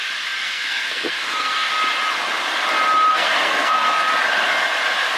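Three short beeps, all at the same high pitch and spaced about a second apart, over faint steady background noise.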